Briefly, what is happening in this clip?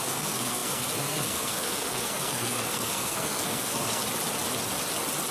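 Steady, even hiss like heavy rain, the sound bed of a subliminal audio track.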